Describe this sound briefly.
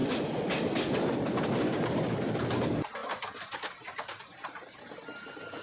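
Passenger train running at speed, heard from inside a carriage: a steady wheel-and-rail rumble with clicking as the wheels cross rail joints.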